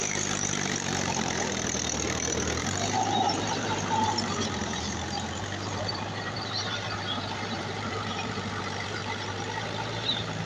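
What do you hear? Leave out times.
Diesel tractor engine running steadily under load as it pulls a rotary tiller through soil.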